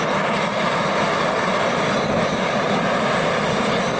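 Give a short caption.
Snow Peak gas torch firing its flame into firewood that would not catch.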